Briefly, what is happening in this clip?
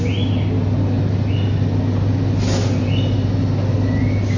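A steady low mechanical hum throughout, with a few faint short high sounds over it.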